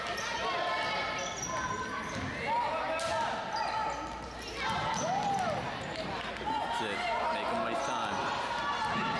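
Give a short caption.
Basketball game sounds in a gymnasium: a ball being dribbled on the hardwood court and sneakers squeaking in short rising and falling chirps, under spectators' chatter.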